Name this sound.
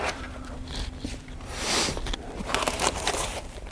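packing paper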